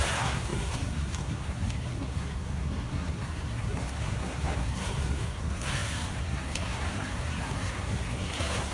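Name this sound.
waves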